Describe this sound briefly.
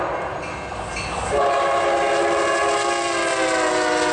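Diesel locomotive's multi-note air horn sounding three long blasts, the last one sagging slightly in pitch.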